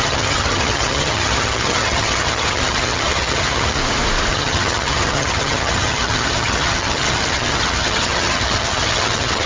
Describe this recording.
kassel, fensterzumhof, sep 4th, 2009